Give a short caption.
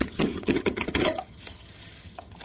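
Small foam balls rattling as they are tipped out of a plastic container onto slime, with sharp clicks of the plastic container.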